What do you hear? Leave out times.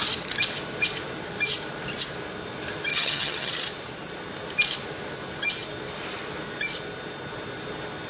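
A laparoscopic suction cannula sucking fluid and air from the operative field, giving many short, irregular high squeaks and clicks over a faint steady hum of operating-room equipment.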